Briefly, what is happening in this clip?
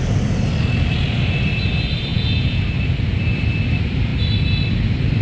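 Motorbike street traffic: a steady, loud rumble of small engines running and passing.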